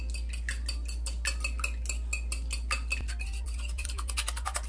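Wire whisk beating raw eggs in a bowl, its wires clicking against the bowl in a rapid, regular rhythm that quickens near the end.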